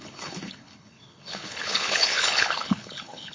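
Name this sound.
water pouring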